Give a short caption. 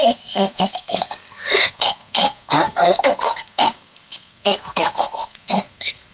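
A person's voice babbling in short, quick nonsense syllables, in the manner of a put-on voice for a toy.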